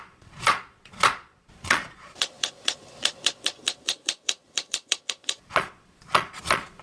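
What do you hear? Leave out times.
Kitchen knife chopping zucchini on a wooden cutting board.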